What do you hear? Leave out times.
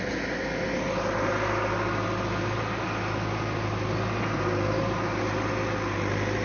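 John Deere 310E backhoe loader's diesel engine running steadily, its note strengthening and easing as the machine works.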